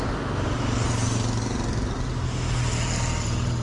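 Street traffic noise with a vehicle running close by: a steady low hum.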